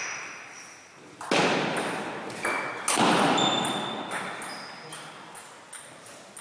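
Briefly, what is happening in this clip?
Table tennis ball strikes off bats and table, each sharp click ringing on in the large hall.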